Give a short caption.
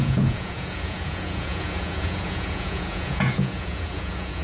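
Seasoning of onions, bell peppers and tomatoes sizzling as it sautés in a pot.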